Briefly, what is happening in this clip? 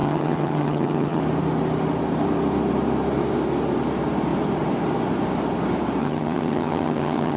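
Diesel engines of two loaded Hino 500 dump trucks pulling steadily, a continuous low drone whose pitch holds steady.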